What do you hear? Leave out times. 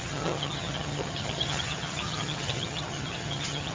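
Hen clucking while her chicks peep with many short, high chirps, over a steady high hiss.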